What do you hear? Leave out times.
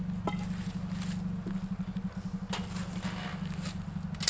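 A low, steady engine drone, with a few separate clicks and knocks over it.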